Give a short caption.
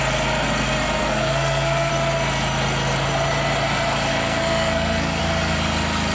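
2011 Toro Dingo TX427 mini skid steer loader's engine running steadily while the rubber-tracked machine drives around.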